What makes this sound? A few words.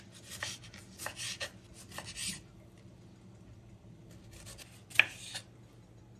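knife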